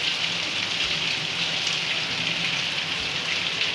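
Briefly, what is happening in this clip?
Steady rain falling, with water streaming and dripping off the roof edge.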